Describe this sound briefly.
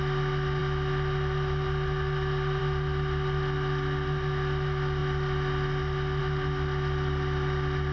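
Radio-controlled helicopter's motor and rotor heard from aboard the helicopter, running with a steady whine.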